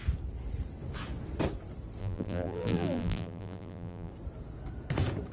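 A knife cutting the packing tape on a cardboard box and the flaps being pulled open: a few short sharp rips and scrapes, the loudest about one and a half seconds in. A brief tone that rises and falls is heard about halfway through.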